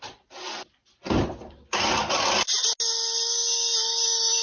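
A plywood panel knocks down loudly and scrapes as it is moved. About three seconds in, a power saw starts and runs steadily with a constant whine, cutting a hatch opening in the 3/4-inch pressure-treated plywood deck.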